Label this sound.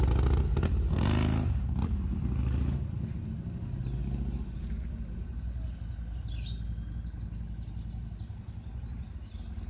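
motorcycle engine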